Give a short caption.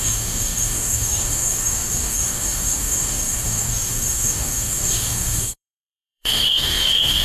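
Outdoor insect chorus: a steady, high-pitched trilling runs under two clips.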